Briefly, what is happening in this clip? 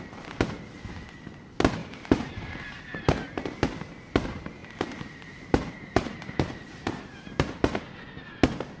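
Fireworks display.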